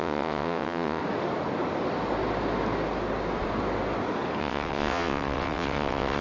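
Fast river water rushing over a shallow riffle, a steady even hiss, with a low rumble coming and going.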